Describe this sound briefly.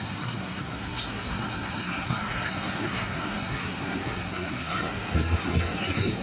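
Road traffic crossing a railway level crossing: motorcycles, a bus and a heavy truck passing over the tracks.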